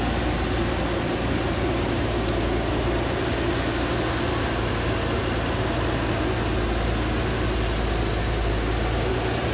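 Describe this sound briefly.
Diesel engine of a small four-wheel-drive forestry truck running steadily as the truck crawls slowly along a rutted dirt track: a heavy, low drone with a steady hum that does not change much.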